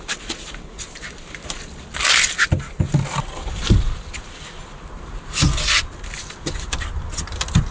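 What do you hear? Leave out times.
Logs being set down and shifted on ground covered in dry leaf litter: several dull wooden thumps among scraping and rustling of bark and dry leaves.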